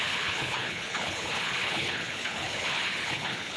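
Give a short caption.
Automatic tube-filling machine running, with a continuous mechanical clatter and hissing compressed air.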